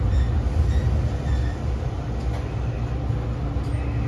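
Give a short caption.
Hitachinaka Seaside Railway KiHa 3710 diesel railcar under way: a steady low rumble of engine and wheels on the rails.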